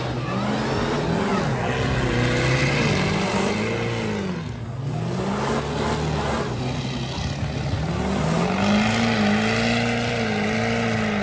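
Mega truck engines revving hard: one engine's pitch rises and falls in a string of quick revs, then climbs and holds high over the last few seconds, above a steady lower engine drone.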